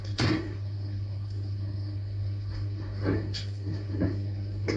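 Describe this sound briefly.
Scattered light knocks and scrapes of a silicone spatula and a ceramic baking dish on a glass tabletop as thick curd-cheese batter is spread and smoothed.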